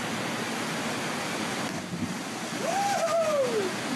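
Steady rushing of a small waterfall into a rock pool, with a sharp click about two seconds in. Near the end a long whooping yell rises, wavers and then slides down in pitch.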